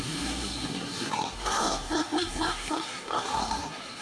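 A domestic pig grunting: a quick run of short grunts, about four or five a second, lasting a couple of seconds, after a steady hiss from a gas burner at the start.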